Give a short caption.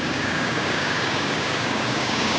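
Steady outdoor background noise, like wind or distant traffic.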